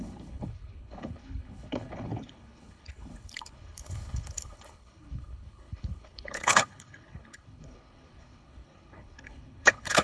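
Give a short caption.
Water sloshing and splashing in irregular spurts as toy cars are moved about in it.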